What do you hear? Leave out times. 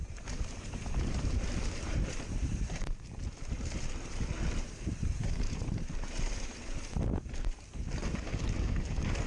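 Wind buffeting the microphone as a Canyon Spectral AL 7.0 EX full-suspension mountain bike descends fast, its tyres rolling over loose gravel and dirt. Brief knocks and rattles come from the bike over bumps.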